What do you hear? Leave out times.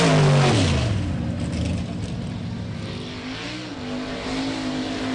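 Big-engined mud-bog trucks revving hard and dropping off again and again as they plough through deep mud, with a hiss of mud and water thrown from the tyres.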